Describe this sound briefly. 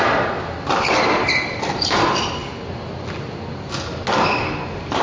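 Squash rally.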